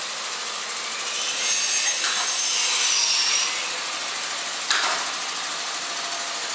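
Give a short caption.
Workshop noise.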